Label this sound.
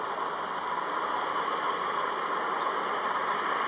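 tractor engine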